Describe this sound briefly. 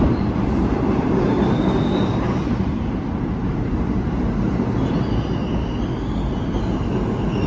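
R68 subway train pulling into an underground station, its wheels rumbling loudly over the rails.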